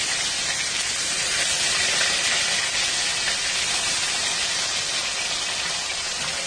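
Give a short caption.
Rohu fish pieces coated in turmeric sizzling as they deep-fry in hot mustard oil in a kadhai, a steady hissing crackle.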